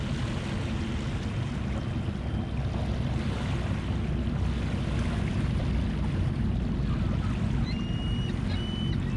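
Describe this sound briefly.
Small waves lapping on a pebbly shore over a steady low rumble.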